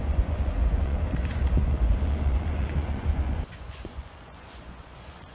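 Wind buffeting the microphone outdoors, a loud low rumble that cuts off abruptly a little past halfway. After it comes quiet open-air background with a few faint knocks.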